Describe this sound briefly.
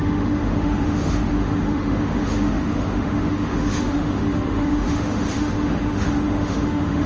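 Steady low mechanical hum of background noise, with faint short clicks now and then.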